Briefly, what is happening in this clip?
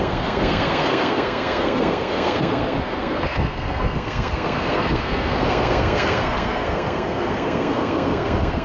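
Whitewater rapids rushing and splashing close around a kayak, with splashes from the paddle strokes and wind buffeting the camera's microphone.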